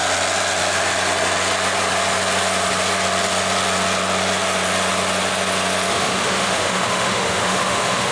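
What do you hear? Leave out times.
Cat 584 forestry forwarder's diesel engine running steadily under load as the log-laden machine crawls over rough ground.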